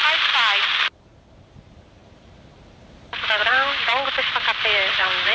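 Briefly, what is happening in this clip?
Air traffic control radio traffic: narrow-band, tinny voice transmissions that key on and off abruptly, several separate calls with short breaks between them.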